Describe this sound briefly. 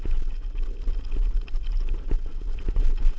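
Mountain bike rolling fast over loose gravel: heavy wind rumble on the microphone with a constant run of crunches, clicks and knocks from the tyres on the stones and the bike rattling.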